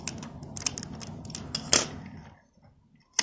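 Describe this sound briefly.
Light plastic clicks and taps as a small 1:18-scale action figure's joints are bent and it is fitted into a plastic toy go-kart.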